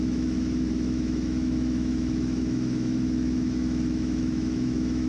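Beechcraft F33A Bonanza's six-cylinder Continental IO-520 engine and propeller running steadily in flight, heard inside the cabin as a constant drone with a steady low hum.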